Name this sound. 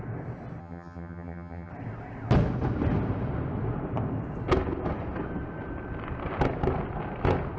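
fireworks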